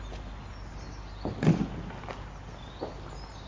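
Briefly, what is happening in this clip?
Scattered dull thuds of a trotting horse's hooves on a soft arena surface.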